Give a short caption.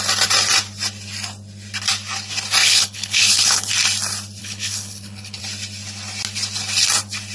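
Fingers crushing and crumbling dry floral foam: dense crackling crunches in irregular bursts with short pauses. A faint steady low hum runs underneath.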